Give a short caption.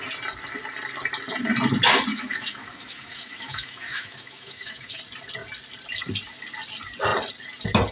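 Pasta cooking water poured from a pot into a kitchen sink.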